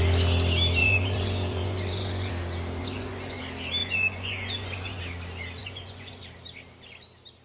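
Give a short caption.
Small birds chirping and twittering over a steady low hum.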